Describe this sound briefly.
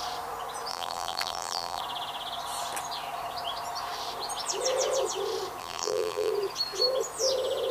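Outdoor birdsong: small birds chirping and singing in short high trills.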